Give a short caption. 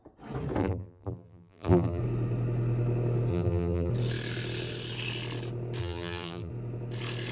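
A few light handling sounds.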